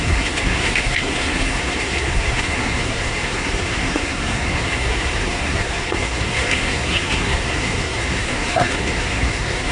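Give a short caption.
Steady outdoor water noise at the water's edge.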